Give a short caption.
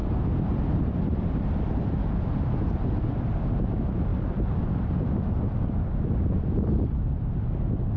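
Steady road noise from a moving car, with wind rumbling on the microphone.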